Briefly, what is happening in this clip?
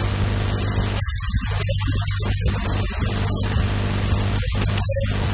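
Steady low electrical hum with a thin high whine and a hiss, unchanging throughout, with a few faint clicks.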